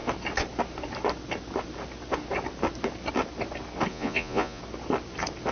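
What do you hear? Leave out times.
Close mouth sounds of chewing boiled octopus tentacle: a run of faint wet clicks and smacks.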